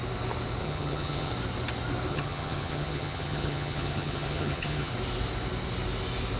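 Eating pho: one soft slurp of rice noodles just after the start, and a few light clicks of chopsticks against the bowl, the sharpest about five seconds in, over a steady low hum.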